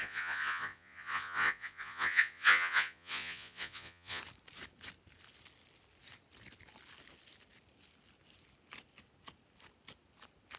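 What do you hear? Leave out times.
Foam-bead slime (floam) being squeezed and pressed by hand, giving dense crackling and popping clicks.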